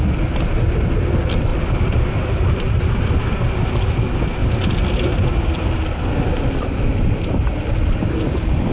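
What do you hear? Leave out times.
Steady wind noise on the microphone and tyre noise from a YT Jeffsy mountain bike rolling along a dirt trail, with scattered clicks and rattles from the bike.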